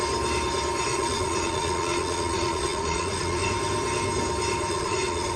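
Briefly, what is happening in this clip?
Brake lathe resurfacing a warped brake rotor: the cutting bit running on the metal disc gives a steady metallic squeal, two held tones over a low machine hum.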